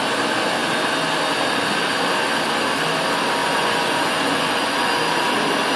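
Steady mechanical whirring from the electric motor spinning a Nipkow disc in a mechanical-television apparatus, with a hum that wavers in and out.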